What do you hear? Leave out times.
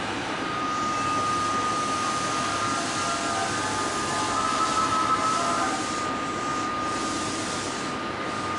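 JR East 209 series electric commuter train standing at the platform with a steady high whine.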